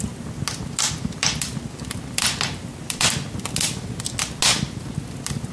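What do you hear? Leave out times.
Wood fire burning in a fireplace, crackling with irregular sharp pops and snaps, some much louder than others.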